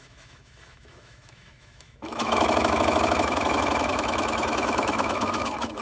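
Electric domestic sewing machine stitching fast along a fabric edge. It starts about two seconds in, runs steadily at speed for about three seconds and slows to a stop near the end.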